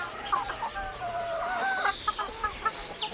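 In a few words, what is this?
chicken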